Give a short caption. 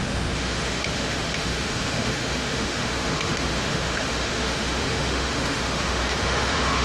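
Thunderstorm at night.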